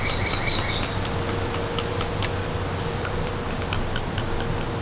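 Outdoor ambience: a high, rapid pulsed trill for about the first second, a few faint scattered clicks, and a faint steady hum.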